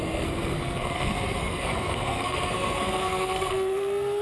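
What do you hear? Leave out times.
A 2007 Yamaha R6's inline-four engine heard at speed from on board.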